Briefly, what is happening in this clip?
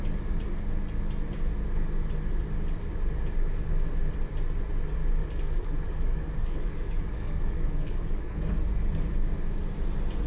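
Onboard running noise of a JR Hokkaido 721 series MoHa 721 motor car coasting on an AC electrified line: steady rumble of wheels on rail with a steady low electrical hum, the 50 Hz AC train drone that the uploader suspects comes from the transformer. Faint rail clicks come and go.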